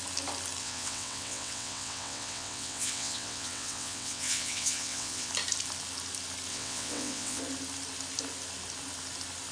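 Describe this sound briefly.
Small lumps of mushroom pakoda batter deep-frying in hot oil in a steel kadai: a steady sizzle broken by irregular crackles and pops as more batter is dropped in.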